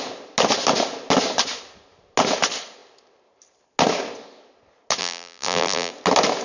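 Rifle fire from several AR-style carbines on a firing line: about fourteen sharp shots at uneven spacing, some close together, each trailing off in a short echo. The shooters are firing three-round groups to check point of impact against point of aim.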